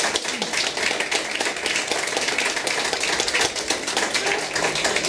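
A crowd applauding: many people clapping their hands steadily.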